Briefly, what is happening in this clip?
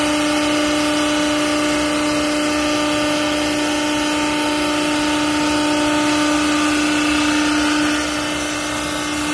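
Y82 vertical hydraulic baler's electric motor and hydraulic pump running with a steady hum.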